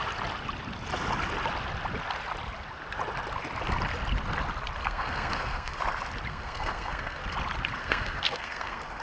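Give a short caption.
Wind buffeting the microphone over small waves lapping on a stony shore.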